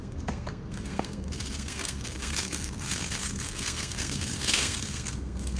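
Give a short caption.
Thin plastic packaging crinkling as a clear magnetic phone case is unwrapped from its sleeve by hand.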